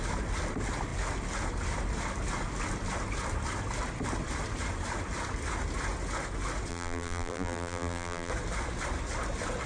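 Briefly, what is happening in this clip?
Steady outdoor wash of water and wind around a nativity scene on a boat.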